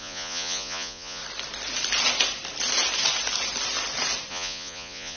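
Marie Gold biscuit packet being torn open by hand, its plastic wrapper and foil inner lining crinkling and rustling irregularly as the stack of biscuits is pulled out.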